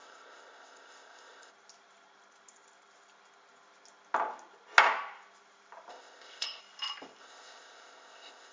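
Kitchenware knocking together: two sharp clinks about halfway through, the second the loudest and ringing briefly, then a few lighter clicks and taps as the glass baking dish and sauce bowl are handled.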